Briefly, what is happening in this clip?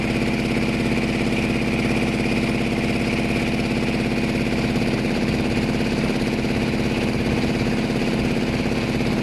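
Boat engine running steadily at a constant pitch, with an even hum throughout.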